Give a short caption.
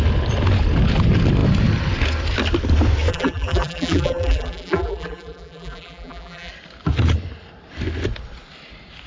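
Mountain bike rolling over a dirt singletrack, heard from the bike: rough tyre rumble with rattles and knocks from the bike.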